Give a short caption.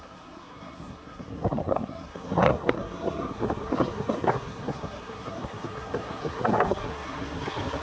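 CrossCountry HST running through the platform.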